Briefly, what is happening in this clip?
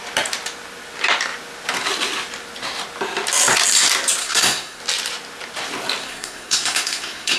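Unpacking and handling noises: paper and cardboard rustling.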